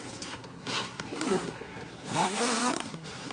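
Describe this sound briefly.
Long zipper on an inflatable kayak's fabric main-chamber enclosure being unzipped along the hull in a run of rasping pulls, with the fabric rustling as it is opened.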